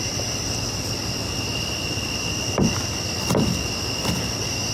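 Steady chorus of night insects, a continuous high chirring drone on two pitches, with two sharp knocks under a second apart near the middle.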